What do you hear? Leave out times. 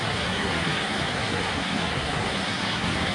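River rapids rushing steadily, a constant broad wash of water noise.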